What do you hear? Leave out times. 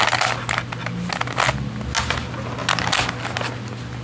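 3x3 Rubik's cube being turned by hand: quick bursts of plastic clicking and clacking as the layers are twisted, with short pauses between the bursts.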